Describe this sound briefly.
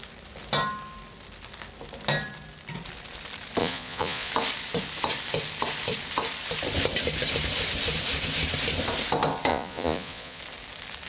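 Egg fried rice sizzling in a wok over high heat as a metal ladle strikes and scrapes the wok over and over, each strike ringing briefly.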